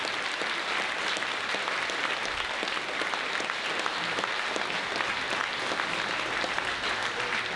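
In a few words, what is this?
applause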